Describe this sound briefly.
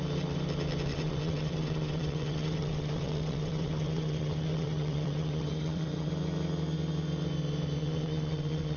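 Quadcopter's four brushless outrunner motors spinning 10x4.5 props in flight: a steady, loud multi-tone hum.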